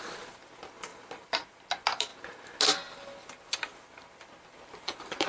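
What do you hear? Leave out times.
Scattered faint clicks and taps from an electric guitar being handled.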